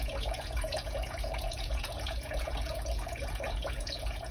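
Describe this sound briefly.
Alpine two-tier barrel waterfall fountain running: water pours from the hand-pump-style spout and splashes steadily down into the barrel tiers, starting abruptly just after the opening.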